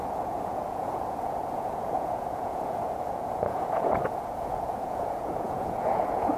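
Shallow river water running steadily over stones, a constant rushing hiss, with a couple of short clicks about three and a half seconds in.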